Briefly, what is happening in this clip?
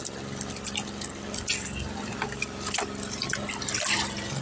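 Water splashing and dripping as a multi-hook fishing line loaded with fish is hauled in over the side of an outrigger boat, with scattered short sharp clicks and splashes.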